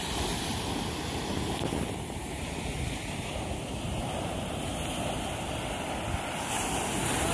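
Ocean surf washing up on the beach, with wind buffeting the microphone. A single sharp click a little over one and a half seconds in.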